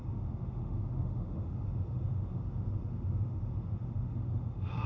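Steady low rumble of a car driving slowly on a street, heard from inside the cabin through a dashcam's microphone. A short, high pitched tone sounds near the end.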